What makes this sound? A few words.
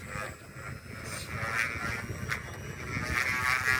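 RC motor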